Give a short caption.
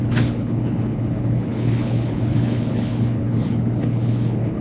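Hands handling styrofoam packing and packaging on a wooden table: scattered light clicks and knocks.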